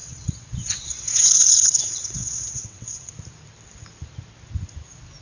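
A burst of rustling about a second in as a cast deer antler is picked up out of dry grass, with a few faint bird chirps near the end.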